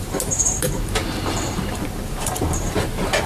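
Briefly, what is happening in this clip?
Lock pick scraping and clicking against the pins inside a Harbor Freight padlock core, with a tension wrench held in the keyway: faint, irregular small clicks and scratches.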